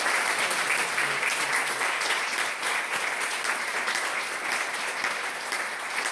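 Audience applauding: many hands clapping in a dense, steady patter that eases slightly toward the end.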